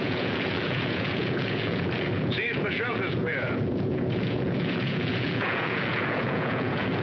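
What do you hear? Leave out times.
Heavy rain and wind of a storm: a loud, steady rush that starts abruptly.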